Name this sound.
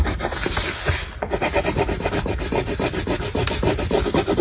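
pencil on paper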